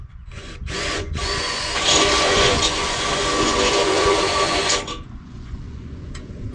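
Power drill with a step bit boring through an aluminum awning pole: a short burst about half a second in, then the motor's steady whine and the bit cutting the metal for about four seconds, stopping suddenly. A brief second burst of drilling near the end.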